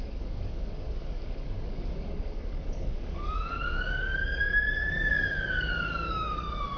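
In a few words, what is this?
siren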